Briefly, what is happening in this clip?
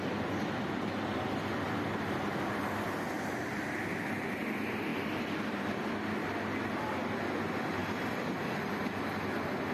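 Passenger coaches of a Bangladesh Railway intercity train rolling past close by as it pulls into the station, a loud, steady rumble of wheels on rail.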